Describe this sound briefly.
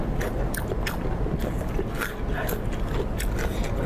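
Close-miked eating: chewing and biting braised pork, with frequent short wet mouth clicks over a steady low rumble.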